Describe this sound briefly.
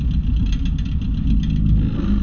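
Drill press and shop dust collector running with a steady rumble.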